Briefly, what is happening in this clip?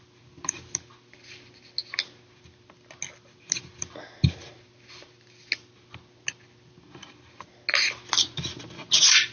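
Small paper sticker dots being peeled off their backing sheet and pressed down onto a sheet of paper on a table: faint scattered ticks, crinkles and light taps.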